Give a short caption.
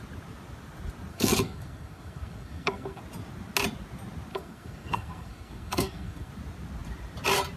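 A hand tool rasping along a pressure-treated pine board: a few separate strokes.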